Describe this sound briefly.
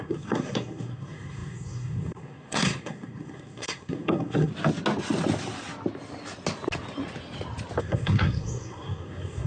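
Pneumatic nail gun firing nails into pine frame boards: a dozen or so sharp single shots at uneven intervals, several in quick pairs.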